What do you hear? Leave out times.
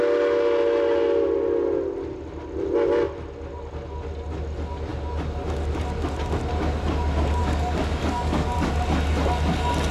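Passenger cars of an excursion train rolling past, wheels clicking over the rail joints.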